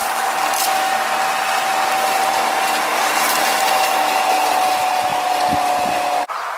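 Robotic lawn mower running across the grass: a steady electric whine from its motors, drifting slightly lower in pitch, over a faint hiss. The sound drops away abruptly near the end.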